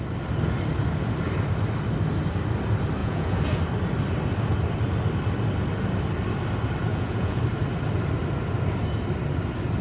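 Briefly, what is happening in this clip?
Melbourne Metro suburban electric train heard from inside the carriage, pulling away from a station.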